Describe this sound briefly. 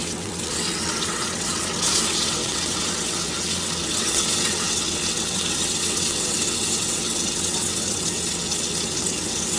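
Catfish fillet searing in a cast-iron skillet, sizzling steadily.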